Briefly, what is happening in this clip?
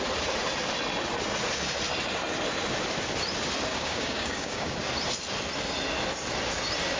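Freight train's autorack cars rolling past: steady rumble and rattle of steel wheels on the rails, with a few clacks over rail joints and faint high wheel squeal now and then.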